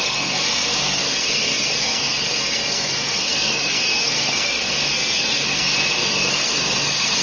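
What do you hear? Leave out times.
Belt grinder running as the bloodwood knife handle is shaped against the belt: a loud, steady grinding hiss over a low motor hum.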